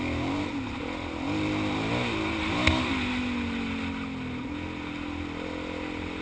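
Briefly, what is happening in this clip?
Dual-sport motorcycle engine running as the bike rides a rough dirt trail, its pitch rising and falling over and over with throttle and gear changes.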